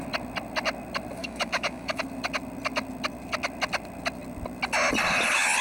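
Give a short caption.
Red-breasted nuthatch nestlings in the nest cavity, with irregular sharp taps and clicks as they move and peck.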